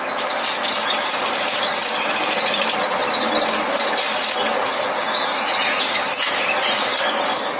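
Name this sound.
sandpaper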